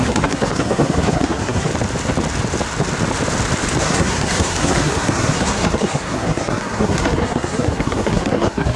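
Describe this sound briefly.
Strong wind buffeting the microphone.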